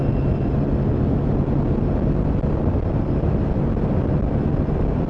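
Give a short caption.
Wind rushing past the rider at about 110 km/h, over the steady drone of a TVS Apache RTR 160 4V's single-cylinder engine held at full throttle in top gear.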